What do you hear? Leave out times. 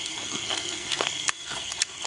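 Steady chirring of insects.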